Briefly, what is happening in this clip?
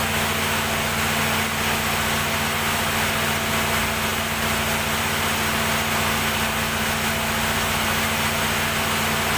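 Perkins diesel generator set running steadily at constant speed, an even, unchanging engine hum.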